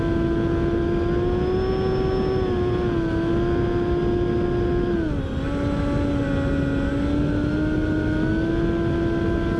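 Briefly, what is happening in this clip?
RC airplane's motor and propeller, heard from a camera on the plane in flight: a steady, loud drone over a rush of noise.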